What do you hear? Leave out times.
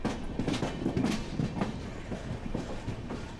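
Kanyakumari–Howrah Superfast Express running at speed, loud, its wheels clattering over the rail joints in a steady run of irregular knocks.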